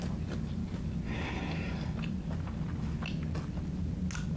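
Close-miked chewing of a mouthful of chicken salad with creamy dressing: soft wet mouth sounds and small clicks, with a short crunchier stretch about a second in and one sharper click near the end.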